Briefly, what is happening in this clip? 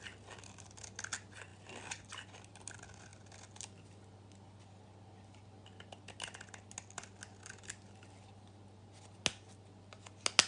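Utility knife blade shaving dry, green-painted soap.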